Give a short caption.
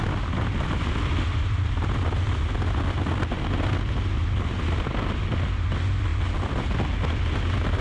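Heavy wind buffeting and rushing over a GoPro action camera's microphone on a motorcycle riding at road speed in a strong crosswind, a loud, steady, deep rumble, with the Zanella ZR200's 200cc engine running underneath.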